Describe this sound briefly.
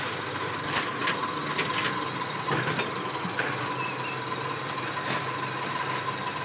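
A machine running steadily with a constant whine and low hum, with scattered clacks and knocks from handling ceramic toilets and packing material.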